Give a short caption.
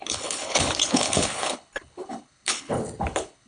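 Felt-tip marker scratching across a paper card as it is coloured in, in irregular scratchy bursts.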